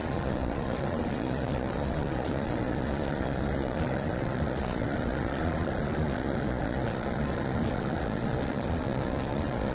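Muddy floodwater rushing out of a concrete box culvert under a road and churning into white water below: a loud, steady noise of fast water. The creek is swollen with flash-flood runoff.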